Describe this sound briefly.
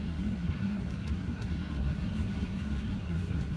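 Steady drone inside a Boeing 737 cabin, with an even hum from the aircraft's air and power systems.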